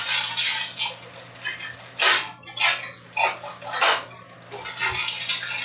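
Foil trading-card pack wrappers crinkling and being torn open by hand, with several sharp crackles in the middle.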